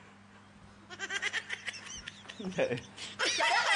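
Human laughter: quiet snickering starts about a second in and builds into louder laughing near the end, over a faint steady hum.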